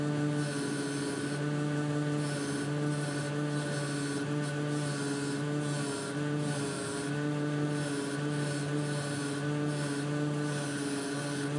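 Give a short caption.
A few handling clicks and a soft hiss.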